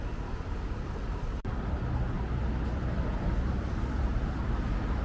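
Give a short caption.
City traffic ambience: a steady low rumble of road vehicles, with people talking nearby.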